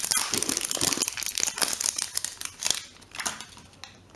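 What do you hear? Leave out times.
Crinkly plastic wrapper crackling and tearing as it is peeled off a plastic surprise ball by hand.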